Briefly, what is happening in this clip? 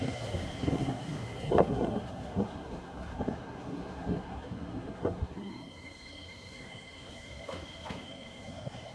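Electric commuter trains moving through a station: a steady high whine from the traction motors, with a tone that rises in pitch as the trains pick up speed. Wheels clack and knock over rail joints.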